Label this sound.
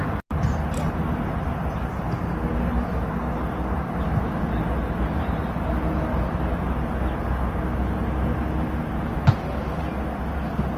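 outdoor ambience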